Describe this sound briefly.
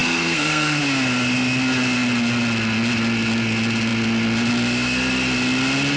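Pit bike's single-cylinder engine running hard on track, its pitch rising and falling in long sweeps as the throttle opens and closes through the corners, with a few sudden jumps in pitch. A steady high whine and wind rush run under it.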